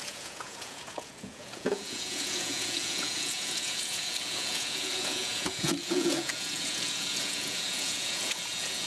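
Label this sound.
running water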